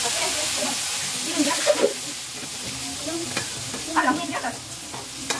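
Food frying in hot oil in a pan, a steady sizzle, with a few light clicks of a cooking utensil against the pan.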